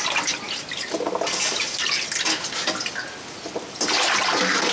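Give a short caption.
Water sloshing and splashing in a metal basin as hands scrub freshly dug turmeric rhizomes, with irregular splashes and drips.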